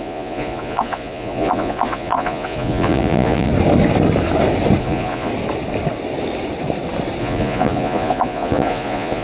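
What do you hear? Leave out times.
Off-road motorcycle engine.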